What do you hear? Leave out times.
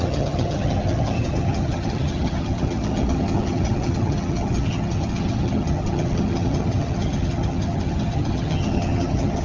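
Diesel locomotive engine idling steadily with a low rumble.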